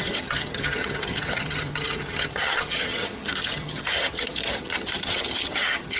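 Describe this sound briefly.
Scissors cutting around a circle in decorative paper.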